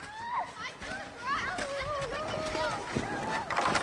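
Distant children's voices calling and shouting, with no words that can be made out, and a few short noisy sounds near the end.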